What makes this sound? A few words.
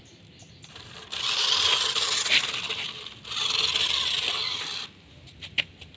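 RC car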